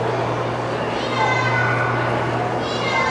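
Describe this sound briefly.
Shopping-mall background: a steady low hum under the murmur of distant voices.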